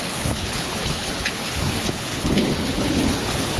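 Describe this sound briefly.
Heavy rain pouring steadily onto paving and brick steps in a thunderstorm.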